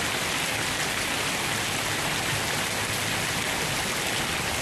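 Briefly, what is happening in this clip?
Steady thunderstorm downpour hissing on wet pavement, lawns and a parked car.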